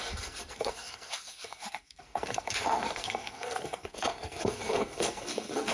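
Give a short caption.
Cardboard box and its cardboard insert being handled.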